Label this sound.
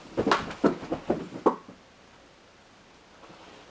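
voice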